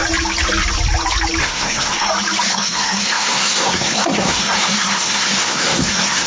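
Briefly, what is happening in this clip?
Water running and trickling steadily.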